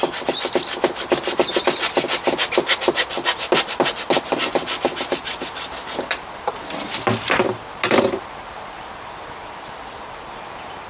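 Hand saw cutting with quick, even strokes for about seven seconds, then a few sharp knocks, the loudest about seven seconds in, as the sawing stops.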